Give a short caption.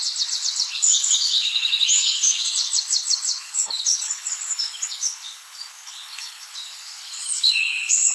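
Songbirds singing.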